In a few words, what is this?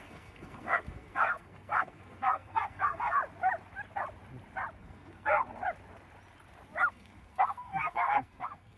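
dog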